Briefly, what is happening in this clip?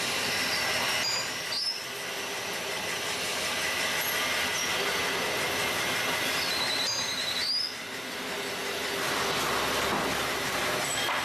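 Metal lathe running, turning a steel crankshaft held in its chuck, with the continuous clatter and steady high metallic squeal of machining.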